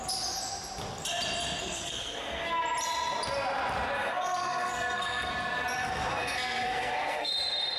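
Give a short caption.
Several voices shouting and calling out, ringing in a large sports hall, with a basketball bouncing on the court now and then.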